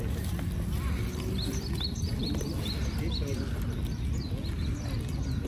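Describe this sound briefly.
Sika deer close by tearing and chewing leafy branches, under a steady murmur of people's voices in the distance and faint, repeated high chirps.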